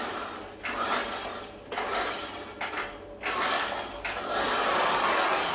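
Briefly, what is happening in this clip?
Small battery-powered toy police car whirring as its motor and plastic gears drive it across a foam play mat.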